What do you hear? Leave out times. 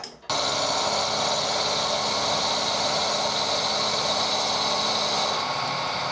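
Vertical milling machine running.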